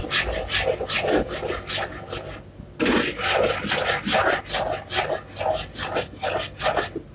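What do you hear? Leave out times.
A spoon stirring and scraping around a saucepan of soup: runs of quick rubbing strokes broken by brief pauses.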